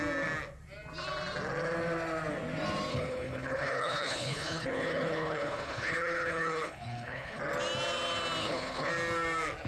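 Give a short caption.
A crowd of Suffolk ewes and lambs bleating over one another almost without pause, high lamb calls mixed with deeper ewe calls.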